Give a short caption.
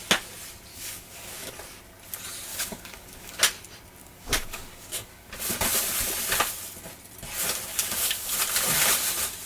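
Crinkling and rustling of a plastic mailing satchel being handled and rummaged through.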